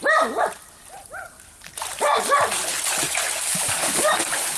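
A dog barking several times in short, sharp calls, with a swimmer splashing through the water from about two seconds in.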